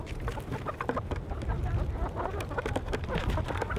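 A flock of hens clucking as they crowd around and follow a person carrying feed, with many short scuffs and clicks from footsteps and handling.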